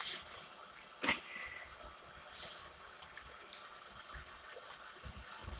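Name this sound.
tap water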